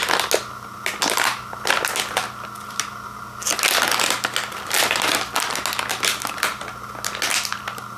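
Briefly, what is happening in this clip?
Plastic wrapper of a sealed family-size cookie package crinkling in irregular bursts as hands grip it and turn it over.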